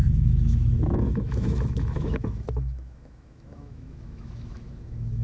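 Water splashing and sloshing beside a kayak as a landing net is dipped over the side, with a few sharp splashes, over a steady low hum that fades out about two and a half seconds in.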